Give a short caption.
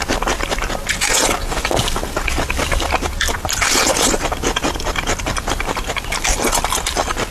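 Close-miked mouth sounds of a person eating: wet bites, sucking and chewing at irregular intervals, with a handful of louder bites or slurps spread through.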